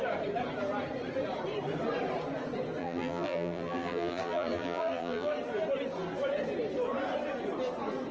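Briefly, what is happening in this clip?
Crowd chatter: many people talking at once in a packed indoor lobby, a steady babble of overlapping voices.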